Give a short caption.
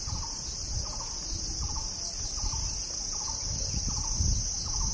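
Steady shrill insect chorus, cicadas or crickets, with two high pitches that run without a break.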